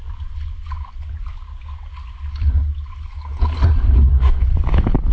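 Water sloshing and gurgling around the camera, a steady low rumble with scattered crackles, turning into louder splashy bursts about four seconds in.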